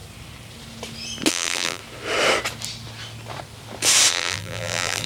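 Hard, forced breaths of a man straining through heavy dumbbell bench press reps: two loud breaths about two and a half seconds apart, each followed by a softer one.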